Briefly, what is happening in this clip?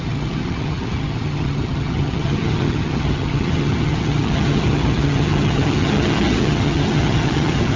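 Heavy storm surf breaking over rocks and sea stacks.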